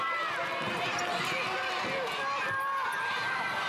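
Many children's voices shouting and cheering at once in a large indoor sports hall, with running footsteps on the wooden floor underneath.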